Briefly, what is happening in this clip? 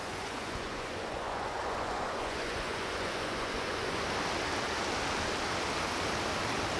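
River water rushing over a low weir.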